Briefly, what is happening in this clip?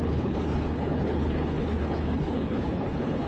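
Inside the cabin of an 80 Series Toyota Land Cruiser driving slowly on a dirt track: a steady mix of engine drone and tyre and road rumble.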